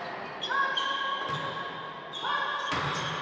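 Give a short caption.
Volleyball rally in an echoing sports hall.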